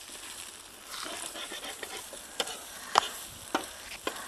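Freshly added eggs frying in hot oil with onions, sizzling steadily, with a few sharp clicks in the second half.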